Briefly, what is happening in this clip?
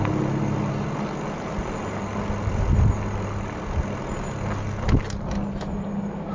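Engwe Engine Pro e-bike riding along a towpath: a steady low motor hum over tyre and road noise.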